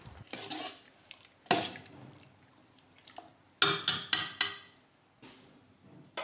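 Metal ladle stirring thick curry in a metal pot, clinking and scraping against the pot: a few separate knocks, then a quick run of clinks about three and a half seconds in.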